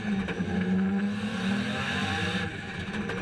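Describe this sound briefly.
Turbocharged BMW M3 E46 drift car heard from inside its cabin, the engine running hard at high revs, its note rising and falling continuously as the car slides through the corners. Scattered clicks and rattles come in over the engine later on.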